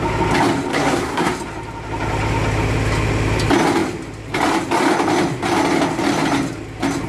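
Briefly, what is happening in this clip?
Tractor engine driving a PTO-powered wood chipper.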